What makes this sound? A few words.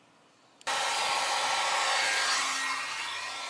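crimping tool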